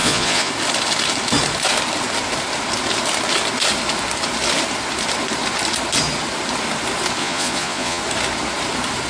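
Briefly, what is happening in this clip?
A plastic bag crinkling and crackling in scattered sharp bursts as it is handled and opened, over a faint steady background hiss.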